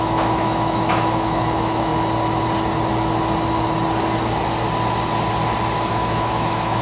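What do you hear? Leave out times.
Drum-type canister vacuum cleaner running steadily: a constant rushing noise with a steady hum through the hose.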